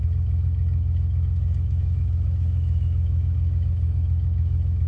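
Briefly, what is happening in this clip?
1944 Willys Jeep's flathead four-cylinder engine idling steadily close by, an even low rumble with no revving.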